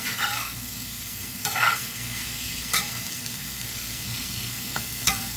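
Diced chicken breast sizzling in hot oil in a cast iron skillet as a metal spatula stirs it. There is a steady hiss, with a few sharp scrapes and knocks of the spatula against the pan.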